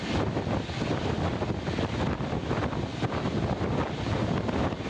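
Loud, steady wind buffeting the microphone over the running rumble of a passenger train moving at speed.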